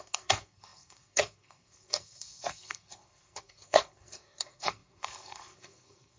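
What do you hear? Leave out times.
Slime being kneaded, pressed flat and pulled by hand on a tabletop: irregular sticky clicks and pops as it squishes and pulls apart.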